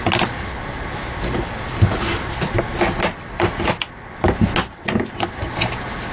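A paper-covered gift tag being handled and rubbed down with a bone folder on a craft mat: irregular light taps, scrapes and rustles, with a few sharper clicks and knocks in the second half.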